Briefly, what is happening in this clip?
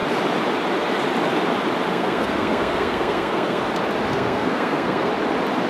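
Steady rushing of a swift river running close by, an even, unbroken wash of water noise.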